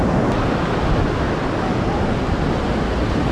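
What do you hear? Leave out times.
Ocean surf breaking on a sandy beach, a steady wash of waves, with wind buffeting the microphone.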